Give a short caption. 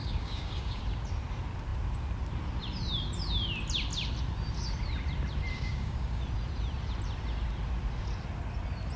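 Swallows calling.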